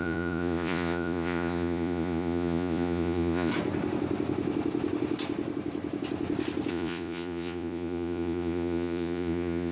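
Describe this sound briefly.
Caterpillar 320CL excavator's diesel engine running steadily.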